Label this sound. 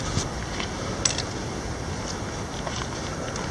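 ambience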